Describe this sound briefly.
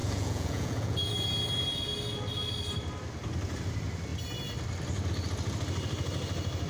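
Busy road traffic heard from a moving two-wheeler: a steady engine and road rumble.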